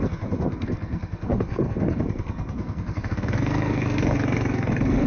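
A small engine running close by, chugging unevenly at first, then settling into a steadier, slightly louder note about three and a half seconds in.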